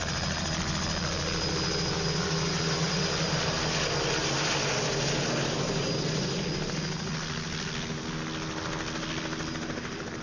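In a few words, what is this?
helicopter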